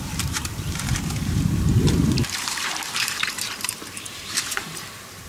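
River water splashing and trickling, with scattered sharp ticks, over a low rumble that cuts off suddenly about two seconds in.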